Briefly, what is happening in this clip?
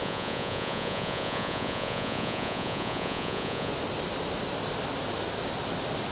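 Rocky forest stream rushing over boulders: a steady, even rush of water.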